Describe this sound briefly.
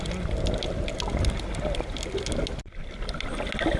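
Underwater sound picked up by a submerged camera: a steady hiss of water filled with sharp crackling clicks.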